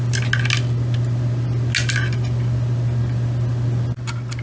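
Light clicks and taps of hard plastic and metal as a water block is handled, a cluster of small ones about half a second in and a sharper one about two seconds in, over a steady low hum.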